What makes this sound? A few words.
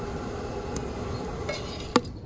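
ambience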